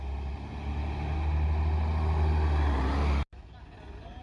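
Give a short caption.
Diesel bus engines pulling away and accelerating past, each engine note rising as it gathers speed.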